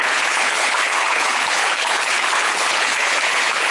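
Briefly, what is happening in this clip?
An audience applauding.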